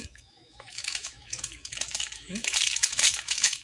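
Raw lettuce leaf being bitten and chewed close to the microphone: a run of quick, crisp crunching crackles that starts about a second in and grows busier toward the end.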